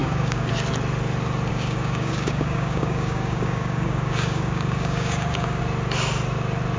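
A steady low machine hum, with a few soft rustles and light pats from hands moving over the baby monkeys and the bedding, the longest rustle a little after five and a half seconds in.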